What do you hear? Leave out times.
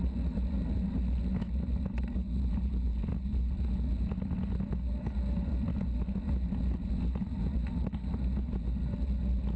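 Loud, steady wind rumble on the microphone of a camera riding on a mountain bike, mixed with the rattle of tyres and frame over a rough gravel trail.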